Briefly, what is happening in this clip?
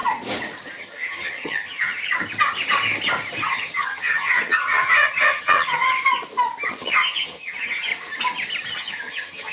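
A flock of young Big-6 turkey poults, about 40 days old, peeping and chirping together in a dense chorus of short, high calls.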